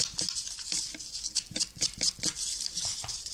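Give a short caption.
Ink-blending tool dabbed and rubbed along the edges of a paper cut-out to darken them with brown ink.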